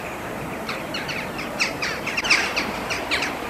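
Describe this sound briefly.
Many small birds chirping in quick, irregular calls.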